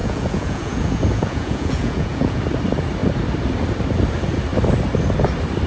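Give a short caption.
Railway carriage rolling on the rails with a steady rumble, its wheels squealing in several high, shifting tones as the train rounds a curve.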